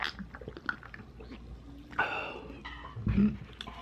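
Close-miked sips and swallows from a glass of dark soft drink, heard as a few separate throaty bursts, with small clicks from the glass and hands on the paper burger box.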